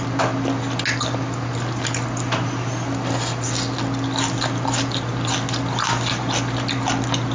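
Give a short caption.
A person chewing and biting food close to the microphone: soft crunching and wet mouth clicks at irregular moments, over a steady low electrical hum.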